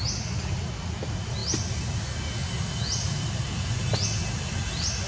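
A wild animal calling with a short, high, rising chirp, repeated about five times at intervals of one to one and a half seconds, over a steady low rumble.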